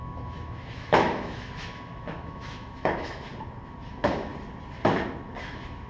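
Wooden fighting sticks clacking sharply together five times during stick-fighting sparring, each a hard knock with a short ring, spaced about one to two seconds apart.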